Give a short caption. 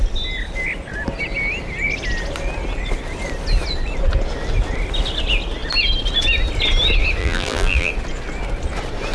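Songbirds singing and calling, many short chirping notes.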